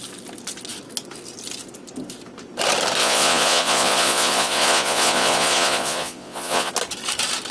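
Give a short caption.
Nacho cheese Doritos tortilla chips crackling and crunching as they are crumbled by hand.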